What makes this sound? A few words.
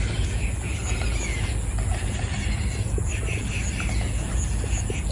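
birds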